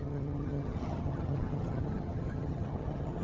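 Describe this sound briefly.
Nissan GT-R R35's twin-turbo V6 and road rumble heard from inside the cabin while driving: a steady low drone that grows slowly louder.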